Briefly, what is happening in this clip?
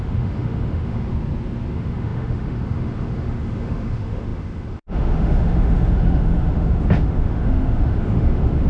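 City street ambience: a steady low rumble of traffic with faint passing voices.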